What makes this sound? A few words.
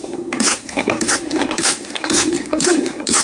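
spray bottle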